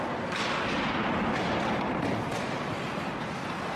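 Ice hockey practice on the rink: several sharp knocks of sticks and pucks in the first half, each ringing on in the arena, over the steady scrape of skates on the ice.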